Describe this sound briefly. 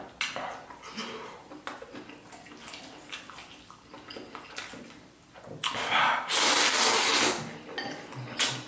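A person slurping noodles and broth from a bowl, in four long slurps.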